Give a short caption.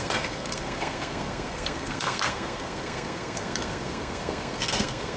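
Eating sounds: a plastic fork and knife scraping and clicking in a polystyrene takeaway box, with chewing, as scattered short clicks over a steady hiss.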